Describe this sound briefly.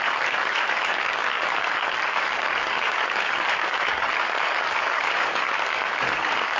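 Audience applauding in a concert hall.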